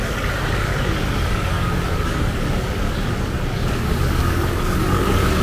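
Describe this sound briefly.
Street traffic.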